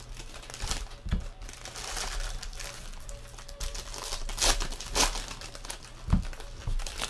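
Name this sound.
foil wrapper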